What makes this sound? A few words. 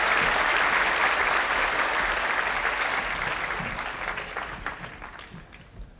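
audience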